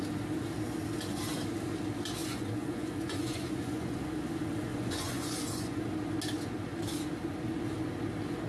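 Spatula scraping and tossing diced potatoes in chilli sauce around a wok, with a light sizzle of frying; the scrapes come at uneven intervals, roughly one a second, over a steady low hum. The dish is already cooked and is being fried on so the spice paste soaks in.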